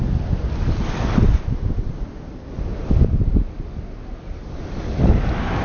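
Small waves washing up on a sandy beach, with wind buffeting the microphone; the surf swells louder about half a second in and again near the end.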